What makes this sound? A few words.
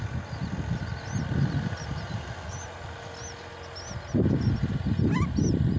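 bird chicks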